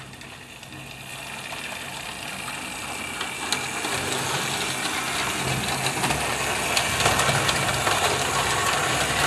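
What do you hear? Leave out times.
Hornby Dublo model tank locomotive running on tinplate three-rail track with two coaches in tow, with a steady motor whirr and wheel rattle.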